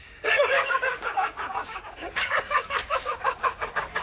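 Laughter, a fast run of short ha-ha sounds that starts about half a second in and keeps going.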